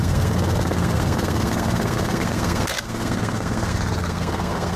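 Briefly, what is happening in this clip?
Helicopter engine and rotor running steadily.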